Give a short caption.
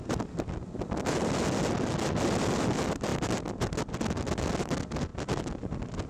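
Wind buffeting the microphone of a camera on a moving Lambretta scooter, loud and gusting throughout, with the scooter's engine running underneath at road speed.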